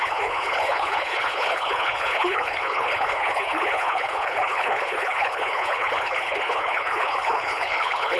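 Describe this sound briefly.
Steady sound of running, trickling water, going on without a break.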